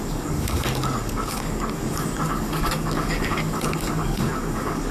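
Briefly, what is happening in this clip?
Hands and a small tool working on the parts of an opened iPod Classic: about six short, sharp clicks.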